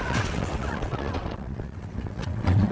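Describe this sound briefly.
Roller coaster train running fast along its track, with a low rumble and wind rushing over the phone's microphone; riders' voices rise and fall as shouts now and then.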